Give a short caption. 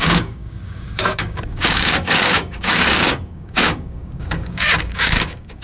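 Bolts being tightened on an RV slide-out's replacement gear pack.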